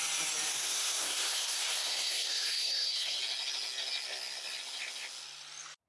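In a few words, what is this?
angle grinder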